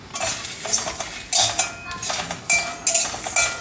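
Long steel spatula scraping and knocking against a dry steel kadai while stirring whole spices and puffed rice as they dry-roast. Three sharper clanks make the pan ring briefly.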